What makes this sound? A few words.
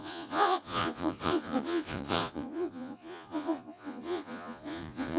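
gasping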